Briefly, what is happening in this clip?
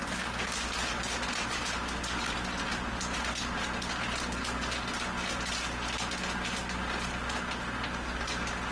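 Plastic meal-kit packaging of buckwheat noodles crinkling and rustling in the hands as the noodles are worked loose inside the pack, a continuous dense crackle. A steady low hum lies underneath.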